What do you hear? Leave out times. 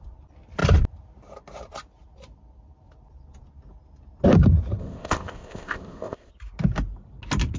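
Handling noise of small plastic car accessories being fitted and unpacked: irregular clicks, knocks and scrapes.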